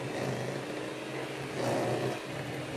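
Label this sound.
hand mixer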